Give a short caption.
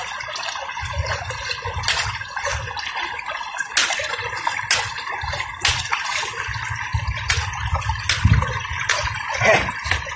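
Goats biting and tearing off grass.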